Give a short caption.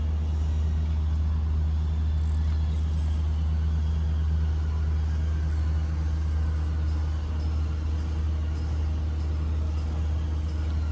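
Steady low machinery hum from construction works, unbroken and loud, with faint whining tones that slowly glide down in pitch.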